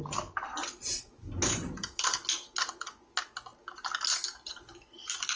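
Plastic measuring cups clacking against each other in quick, irregular runs of sharp clicks as they are handled and sorted through, after a couple of muffled handling rumbles near the microphone.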